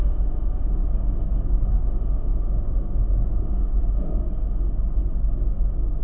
Vidukle, Lithuania. contact mic on window
contact microphones on motel window
18 May, 17:40